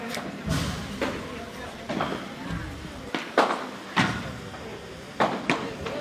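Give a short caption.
Padel rally.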